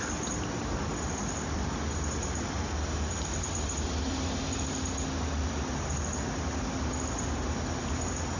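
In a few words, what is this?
insect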